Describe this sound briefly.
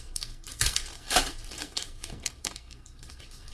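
Wrapped hockey card packs rustling and crinkling as they are pulled out of a cardboard hobby box by hand and stacked, with many short clicks and taps of packs and box on a glass tabletop.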